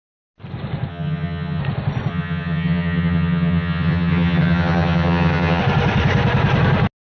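An engine running with a fast, even beat, slowly getting louder and then cut off abruptly near the end.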